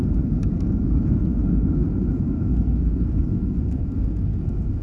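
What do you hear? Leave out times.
Cabin noise inside a Boeing 737 landing: the steady low rumble of its jet engines and airflow.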